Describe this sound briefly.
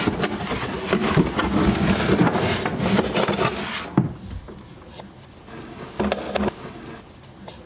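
A steel chain rattling and clinking as it is unlocked and pulled off a cardboard box, with a padlock being handled. The clatter is dense and loud for most of the time.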